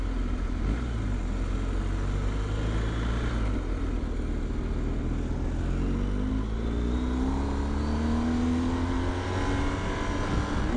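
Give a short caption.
BMW R1250's boxer-twin engine heard from the bike while riding under throttle, its pitch rising and falling several times as it accelerates and changes gear.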